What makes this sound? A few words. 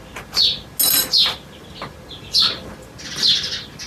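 bird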